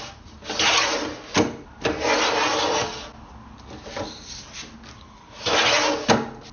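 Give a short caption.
Olympia rotary paper trimmer cutting a stack of printed card.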